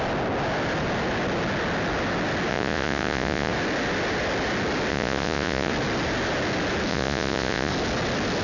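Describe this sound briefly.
Loud, steady rush of freefall wind on the BASE jumper's camera microphone, the air noise overloading the recording.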